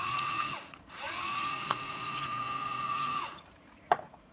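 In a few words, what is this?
bilge pump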